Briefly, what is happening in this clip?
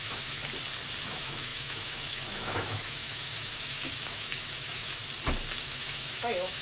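Meat and vegetables sizzling steadily on an electric tabletop grill plate, with a few light clicks of utensils turning the food.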